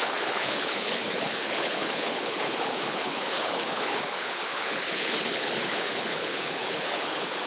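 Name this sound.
ocean waves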